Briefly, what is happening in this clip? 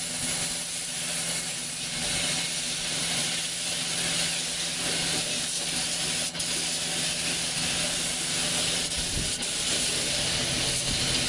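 Compressed-air spray gun hissing steadily as it sprays polish onto a wooden bed headboard, with a steady low hum underneath.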